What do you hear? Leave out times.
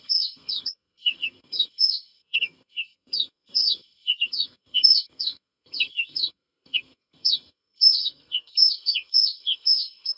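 Ortolan bunting calling.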